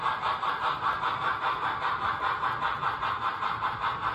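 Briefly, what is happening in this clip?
HO scale model freight cars rolling past on the track, their metal wheels running over the rails with an even, rapid clicking rhythm.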